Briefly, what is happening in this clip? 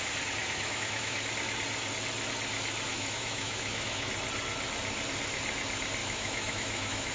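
Band sawmill running steadily while its blade cuts lengthwise through a large teak log.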